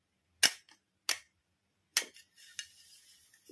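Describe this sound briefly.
Hard plastic toy teeth tapped and clicked against each other.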